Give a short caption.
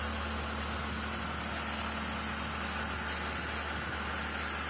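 Horizontal directional drilling rig's engine idling steadily, heard from inside the operator's cab: a constant low hum with no change in speed.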